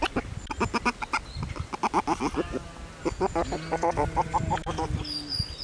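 Baby river otter making rapid strings of short squeaking, chirping calls: contented, happy noises.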